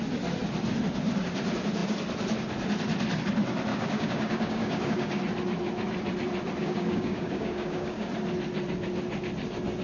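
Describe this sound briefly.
Steam train running at speed, heard from an open coach window: a steady rumble and clatter of wheels on rails, with the 01 150 steam locomotive working ahead.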